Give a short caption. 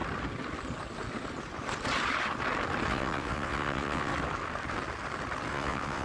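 Wind buffeting the microphone over the motor and road noise of a small motorcycle riding at speed, a steady rushing noise that briefly drops and changes a couple of times.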